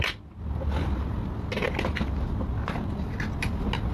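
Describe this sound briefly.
AA batteries being pressed into the spring contacts of a plastic RC transmitter's battery compartment: a scattering of light clicks and plastic rattles.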